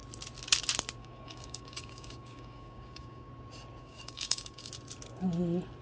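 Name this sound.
jewelry beads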